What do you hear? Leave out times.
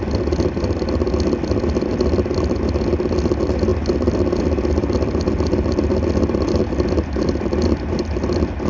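Harley-Davidson Sportster Roadster's air-cooled V-twin idling steadily with a low, pulsing beat.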